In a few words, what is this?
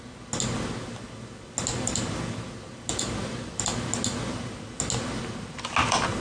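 computer mouse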